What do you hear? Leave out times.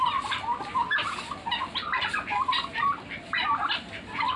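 A flock of chickens and helmeted guineafowl calling.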